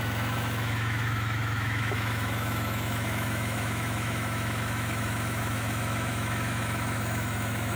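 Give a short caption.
Car engine idling steadily, heard close up in the engine bay, with an even low hum and no revving. The misfire has just been fixed.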